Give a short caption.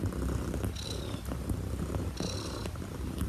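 Neva Masquerade cat purring steadily while kneading a duvet, with scattered soft clicks from its paws and claws working the fabric.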